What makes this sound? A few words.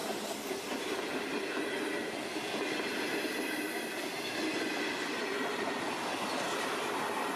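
passenger train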